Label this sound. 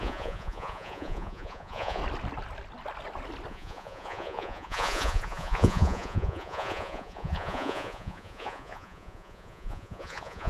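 footsteps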